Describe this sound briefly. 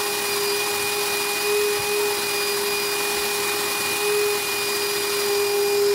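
Canister vacuum cleaner switched on.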